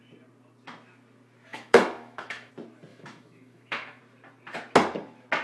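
Plastic mini hockey stick taking shots on a hard floor: a series of sharp clacks and taps from the stick blade, with two loudest smacks about two seconds in and about five seconds in. A faint steady hum sits underneath.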